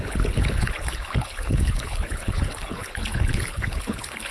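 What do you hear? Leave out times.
River water lapping and splashing against the side of a moving wooden boat, with wind buffeting the microphone.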